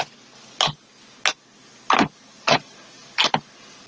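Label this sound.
slime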